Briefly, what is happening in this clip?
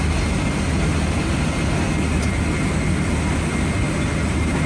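Steady cabin noise inside a Boeing 777-300ER being pushed back before engine start: a low rumble under the rush of the cabin air-conditioning, with a thin steady whine.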